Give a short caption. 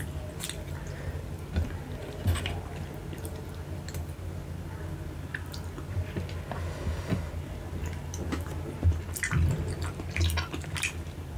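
Close-up eating of babylon sea snails in sauce: shells and cutlery clicking and clinking against a glass dish, mixed with wet sucking and slurping.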